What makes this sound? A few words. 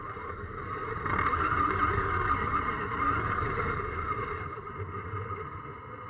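RC car motor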